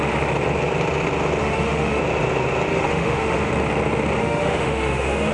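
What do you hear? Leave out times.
Self-propelled stump grinder running steadily at full power, its engine and toothed cutter wheel grinding into a tree stump.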